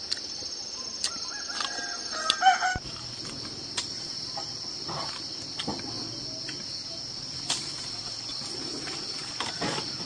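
A rooster crows once, briefly, about one and a half to two and a half seconds in, over a steady high chirring of crickets.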